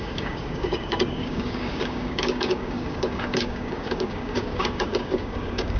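Irregular light metallic clicks and rattles of a stainless steel autopilot drive chain and its connecting link being worked onto the sprocket by hand inside a sailboat's steering pedestal, over a low steady rumble.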